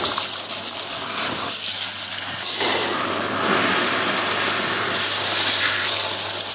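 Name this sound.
hair dryer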